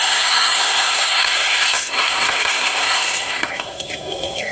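A twist drill cutting into stainless steel bar spinning in a mini lathe: a steady high hissing rasp with a few sharp clicks as chips break. About three and a half seconds in it gives way to a wavering high squeal of a tool cutting inside the bore.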